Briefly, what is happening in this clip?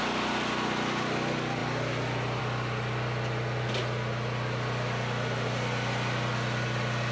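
Pressure washer running: a steady motor hum under the hiss of the water jet.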